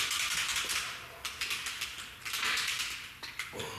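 Rapid scratching strokes of a mark being made on the security camera's housing parts, in several short runs with the loudest and longest in the first second. The mark is a clocking mark so the parts go back together in the same orientation.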